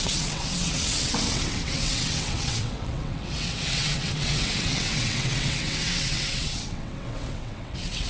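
Blackboard duster wiping chalk off a chalkboard in long strokes: a rough rubbing hiss lasting a few seconds at a time, with short pauses between strokes and a shorter swipe near the end.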